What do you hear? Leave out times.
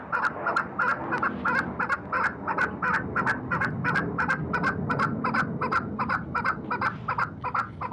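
Male chukar partridge calling.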